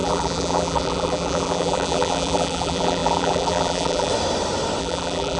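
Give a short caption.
Boeing 747-8 freighter's four GEnx turbofan engines at takeoff power, a steady jet rush as the jumbo climbs out.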